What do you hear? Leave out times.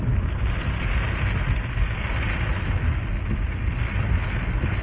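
Heavy rain falling in a steady downpour, with a constant low rumble underneath.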